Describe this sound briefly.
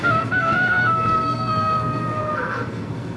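A rooster's crow.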